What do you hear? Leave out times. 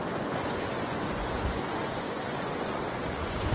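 Fast-flowing river rushing steadily over rocks and boulders. Wind buffets the microphone in three short low gusts.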